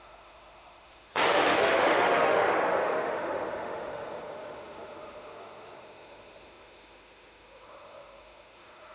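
A single close gunshot from a hunting rifle about a second in, its report rolling on through the forest and dying away over about five seconds.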